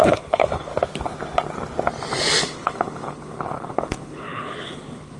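Small plastic spoon clicking and tapping against a glass food container as a toddler spoons up cut fruit: irregular sharp clicks, the loudest at the very start, with a brief soft hiss about two seconds in.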